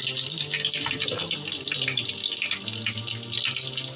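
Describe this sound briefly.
Hot oil sizzling and crackling steadily as bread-coated potato tikkis, green chillies and egg shallow-fry in a pan.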